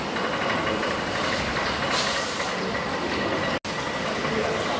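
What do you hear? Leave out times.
1904 Glenfield & Kennedy Woolf compound rotative beam engine running steadily.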